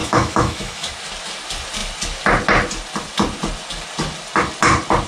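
Wooden spoon chopping and breaking up mince in a frying pan, knocking irregularly on the pan: a quick run of knocks at the start, a pause, then more from about two and a half seconds in. The mince sizzles faintly as it browns.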